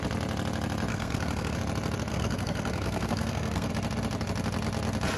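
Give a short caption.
Pro mod drag-racing motorcycles, one Harley-engined and one four-cylinder, running their engines loud and at a steady pitch.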